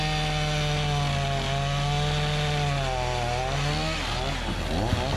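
Gas chainsaw running at full throttle, cutting through a wooden slab cutoff. Its pitch sags about three and a half seconds in, then wavers quickly up and down.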